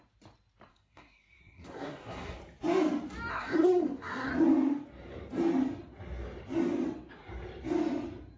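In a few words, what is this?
tiger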